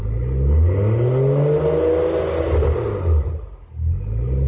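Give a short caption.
BMW F10 535i's turbocharged straight-six, breathing through an Armytrix valvetronic exhaust, revved while parked.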